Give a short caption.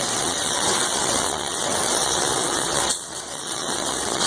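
Steady factory-floor machinery noise from robotic resistance-welding cells.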